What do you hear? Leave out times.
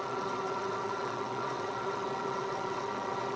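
Milling machine running at low spindle speed, driving a 7/8-inch drill bit down through two stacked 3/8-inch boiler plates under power down feed: a steady mechanical hum with several constant whining tones.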